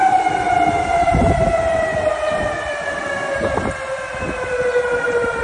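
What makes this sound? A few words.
warning siren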